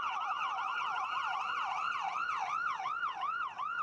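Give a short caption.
Several emergency-vehicle sirens from passing fire apparatus sound at once, overlapping fast yelps with slow rising-and-falling wails.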